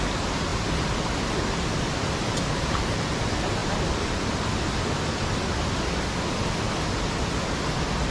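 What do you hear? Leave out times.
Steady, even hiss of rain, with a few faint ticks scattered through it.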